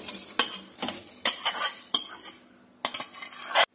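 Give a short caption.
Soaked rice tipped from a bowl into a metal pot of hot stock.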